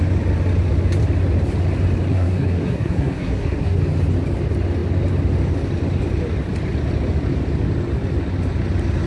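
A steady low engine drone over a rushing haze of wind.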